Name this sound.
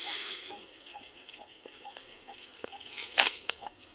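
insects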